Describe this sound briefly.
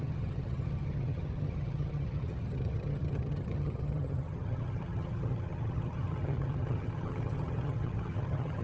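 Piper Warrior's four-cylinder Lycoming O-320 engine and propeller, heard from inside the cockpit.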